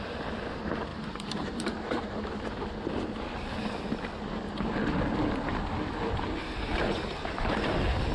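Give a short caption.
Mountain bike rolling over a dirt singletrack: a steady rumble of knobby tyres on the trail with wind on the microphone, broken by sharp clicks and rattles from the bike over the bumps.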